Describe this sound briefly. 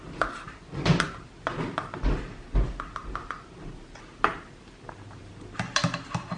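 Kitchen handling sounds: clinks, taps and scrapes of containers and a spoon.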